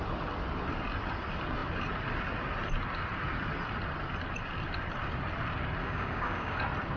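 Steady wind rumble on the microphone and tyre-on-road noise from a bicycle riding along city streets, with one short knock about two and a half seconds in.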